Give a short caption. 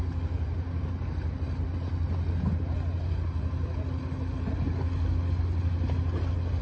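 Fireboat William Lyon Mackenzie's diesel engines running at low speed as it comes in.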